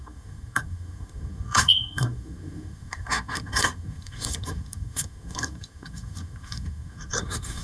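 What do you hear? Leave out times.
Handling and opening the cardboard box of an Apple iPhone case: scattered light taps and clicks of cardboard against the table and fingers.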